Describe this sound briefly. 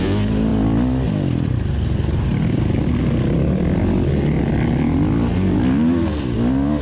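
Enduro motorcycle engine running hard, its pitch repeatedly rising and falling as it revs up and drops back through the gears.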